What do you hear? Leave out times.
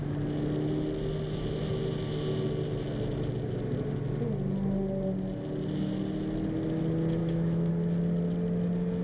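Track car's engine heard from inside the stripped cabin, driven hard and held at high revs for long stretches.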